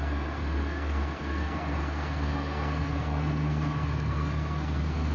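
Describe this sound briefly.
Light-rail tram car in motion, heard from inside: a steady low rumble of wheels on the rails with a thin whine that slowly rises and falls in pitch as the car changes speed.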